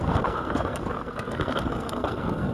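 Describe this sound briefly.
Mountain bike riding down a rocky singletrack, heard from a chest-mounted camera: wind rushing over the microphone, tyres crunching over dirt and stones, and sharp knocks and rattles from the bike as it hits rocks.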